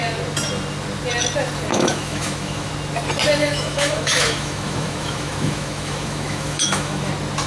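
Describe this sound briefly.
Metal teaspoon clinking against a porcelain teacup as milk is spooned into the tea and stirred in: a handful of separate light chinks spread through, with a faint steady hum underneath.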